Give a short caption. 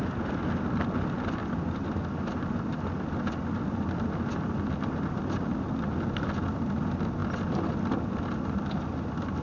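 Steady low rumble of tyre and wind noise inside a velomobile's shell while riding on asphalt.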